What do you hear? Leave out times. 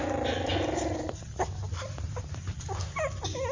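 Puppies whining: a long falling whine.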